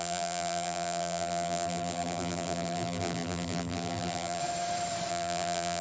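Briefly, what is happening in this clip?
Electric motors and propellers of an FPV quadcopter, heard from its onboard camera.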